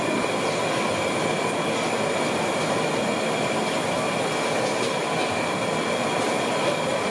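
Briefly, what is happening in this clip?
Gulab jamun dough balls deep-frying in a large iron kadai of hot oil: a steady, even sizzle.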